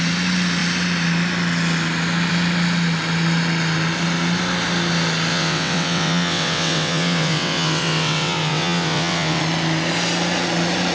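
John Deere pro stock pulling tractor's turbocharged diesel engine running flat out under load as it drags a weight-transfer sled, holding one steady high-rpm pitch throughout.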